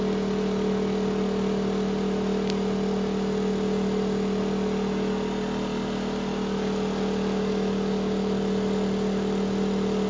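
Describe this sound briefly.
Ceiling exhaust fan running noisily: a steady hum with the rush of air.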